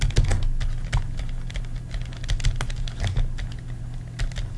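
Stylus tapping and scratching on a tablet screen during handwriting: a run of light, irregular clicks over a steady low hum.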